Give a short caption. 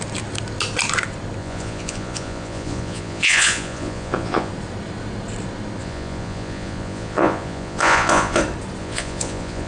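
Eggs cracked on the rim of a plastic egg separator.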